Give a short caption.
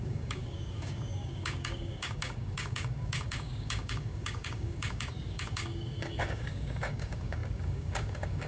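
Keys on a GamaKay LK67 mechanical keyboard with Gateron milky yellow switches clacking in an irregular series of sharp clicks, over a steady low hum.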